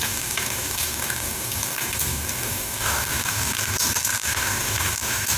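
Two strips of bacon sizzling in a nonstick frying pan: a quiet hiss with scattered sharp pops of spattering fat, growing livelier about two and a half seconds in.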